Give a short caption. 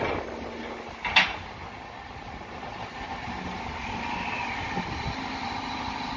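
Caterpillar backhoe loader's diesel engine running steadily while its bucket digs in a trench.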